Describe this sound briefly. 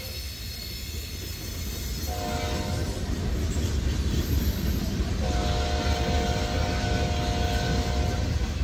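Norfolk Southern freight train's diesel locomotive horn sounding six blasts, five long and one short, as the train approaches and rolls by. Under the horn.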